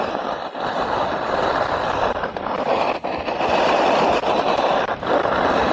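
Short Summit skiboards carving across groomed snow: the edges scrape with a rough hiss that swells and eases through the turns.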